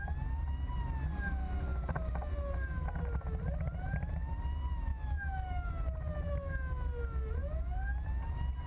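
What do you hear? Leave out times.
Emergency vehicle siren on wail.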